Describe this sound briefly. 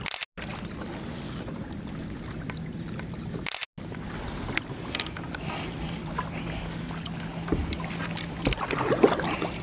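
A kayak being paddled through calm water.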